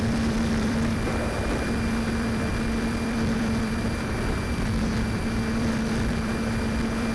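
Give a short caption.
Brushless electric motor and propeller of a Multiplex FunCub RC plane in flight, heard from an onboard camera: a steady whine with wind rushing over the microphone.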